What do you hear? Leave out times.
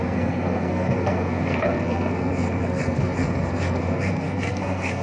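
Komatsu PC200-8 excavator's six-cylinder diesel engine running steadily under load while the boom and bucket dig, with scattered short knocks and clicks from the digging.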